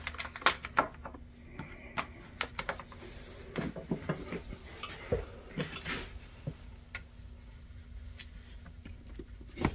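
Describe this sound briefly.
Scattered clicks and knocks of a charger's power cord and three-prong plug being handled.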